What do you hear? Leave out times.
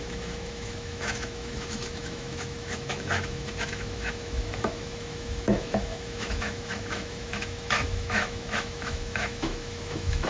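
Wooden chopsticks tapping and scraping on a flatbread base while spreading a crumbly topping.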